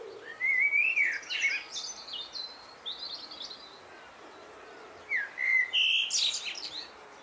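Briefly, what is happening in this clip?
Wild birds singing.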